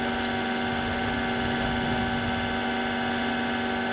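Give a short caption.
Radio-controlled scale model helicopter spooling up.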